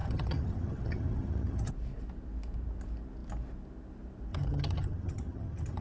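Scattered computer keyboard keystrokes and mouse clicks, with a denser run of clicks and a soft low thump near five seconds in.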